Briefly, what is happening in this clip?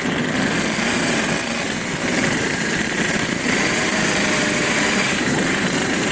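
Many Yamaha RX-King two-stroke single-cylinder motorcycles with loud open exhausts running and being revved together in a crowd, a dense, continuous engine din with no pause.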